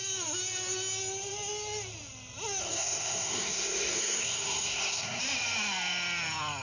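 Traxxas T-Maxx RC monster truck's nitro engine revving high and unloaded while the truck lies flipped on its side. It dips sharply just before two and a half seconds in and picks straight back up, then sags and revs up again near the end.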